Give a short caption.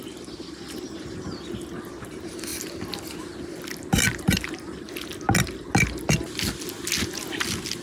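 Cleaver chopping small raw fish on a wooden chopping block.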